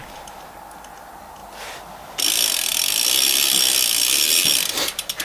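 BMX drivetrain spun by hand: the chain and sprocket run with a steady rapid rattle that starts suddenly about two seconds in and stops about two and a half seconds later, followed by a few sharp metallic clicks.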